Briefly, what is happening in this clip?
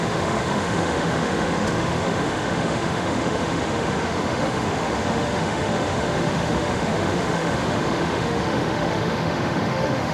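Container truck's diesel engine running steadily, heard from just outside the cab as the truck idles and creeps forward.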